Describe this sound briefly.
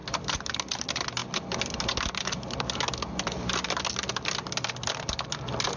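Twin-shaft industrial shredder chewing up a rusty toothed metal gear: a dense, rapid crackle of metal cracking and crunching between the rotors over the machine's steady low drone.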